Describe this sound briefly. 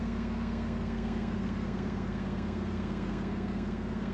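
Buick 455 V8 with a Stage 1 camshaft running steadily at a held speed during the new cam's break-in.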